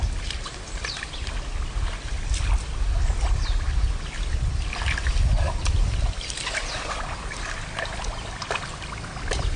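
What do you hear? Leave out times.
Water sloshing and trickling as someone wades and hand-gathers mussels and snails into a metal basin, with scattered clicks and splashes.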